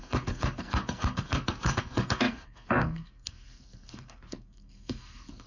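Tarot deck being shuffled by hand: a quick run of card slaps, about five or six a second, for a couple of seconds, then a sharper slap and softer rustling and sliding of cards.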